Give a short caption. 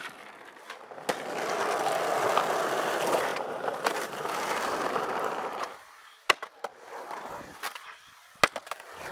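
Skateboard on concrete.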